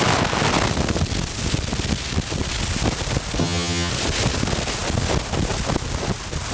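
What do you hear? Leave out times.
Wind rushing over the microphone of a camera on a moving motorcycle.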